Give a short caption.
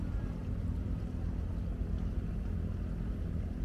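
Abra water taxi's inboard diesel engine running steadily under way, a low even drone.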